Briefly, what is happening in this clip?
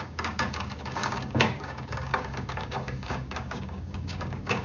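Irregular small clicks and taps of fingers handling wires and metal speaker-terminal parts inside an open amplifier chassis, over a steady low hum.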